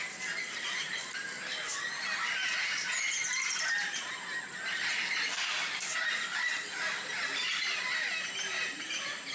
Isla Solarte, Red Hill Inn, Bocas del Toro, Panama - Aras at 6pm
Every morning and every night, beautiful aras, green parrots with some red stop by to just chirp away in the trees before flying away again. Sometimes it lasts 15 minutes sometimes 30. 20 to 50 couples just flying in pairs and the noise it makes surprises at first.